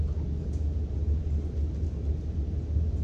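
Steady low rumble of room background noise, with no speech.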